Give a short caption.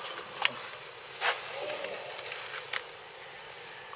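Steady chorus of insects: a continuous high buzz in two pitches. A few faint clicks and brief chirps are scattered over it.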